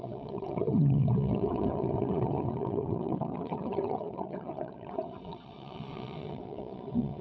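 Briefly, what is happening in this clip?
Scuba diver breathing through a regulator underwater: slow breaths, each a short hiss as air is drawn in and a longer, louder bubbling as the exhaled air escapes, a few times over.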